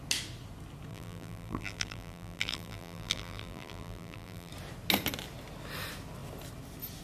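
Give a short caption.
Scattered small metallic clicks and knocks from an antique engine magneto being handled and adjusted on a workbench.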